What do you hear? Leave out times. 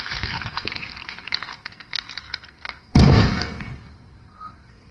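Aerial fireworks.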